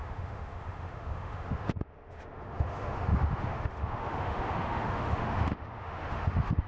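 Wind and handling noise on a handheld camera's microphone as it moves around the car: an even rush with low thumps, a sharp click about two seconds in, and the rush swelling in the middle.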